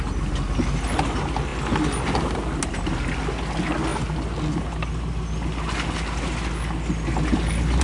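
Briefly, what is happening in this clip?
Engine of a four-wheel-drive vehicle running steadily in diff lock as it drives down into a flooded river crossing.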